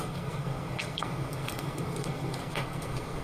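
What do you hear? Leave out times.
Scattered light clicks and taps from plastic condiment bottles and their caps as ketchup is squeezed and chūnō sauce poured onto raw chicken in a glass dish.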